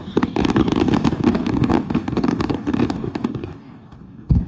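Fireworks finale: dense crackling from many bursting shells, with a high whistle that slowly falls and fades in the first second. The crackle thins out near the end, then a heavy boom lands.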